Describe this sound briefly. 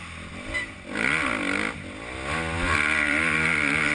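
Motocross bike engine revving hard and easing off again and again as it is ridden round a dirt track, its pitch rising and falling with each throttle change.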